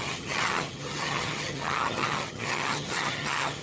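Microfiber towel rubbed back and forth over a vehicle's seat back, wiping off the cleaner after brushing. A run of rubbing strokes, two or three a second, with a short pause about a second in.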